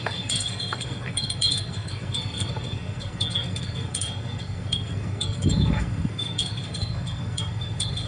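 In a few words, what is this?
wind chime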